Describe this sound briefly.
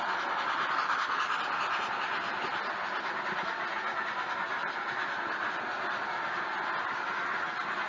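HO-scale model train cars rolling along the track: a steady rattle and rumble of small wheels on the rails, picked up by a camera riding on the train.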